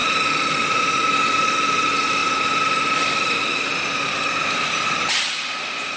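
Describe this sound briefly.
Bar peeling machine running with a steady high whine over a mechanical drone as the steel bar is fed through the rollers and peeling head.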